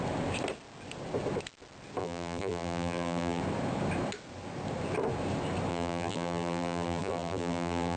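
Hammer and sear parts of a KSC Glock 18C gas-blowback airsoft pistol's stripped frame being pushed by finger, giving a few sharp, short metallic clicks several seconds apart over a steady hiss.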